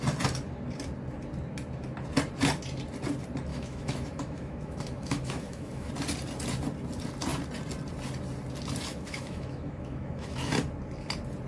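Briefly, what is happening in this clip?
Packing tape on a cardboard box being slit and scraped with a small cutter.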